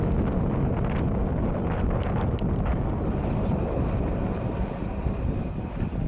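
Wind buffeting the microphone of a camera on the move, over the rough rumble of wheels rolling along paving, with a few light clicks about two seconds in. The rumble gets somewhat quieter near the end.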